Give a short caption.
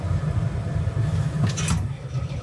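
Diesel tractor engine running under load while pulling a heavy, loaded muck dump trailer.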